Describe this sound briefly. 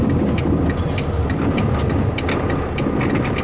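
A forklift's reversing alarm beeping steadily, joined by a loud rushing hiss that dies away. After a cut, a tractor-trailer's diesel engine running steadily under way, heard from inside the cab.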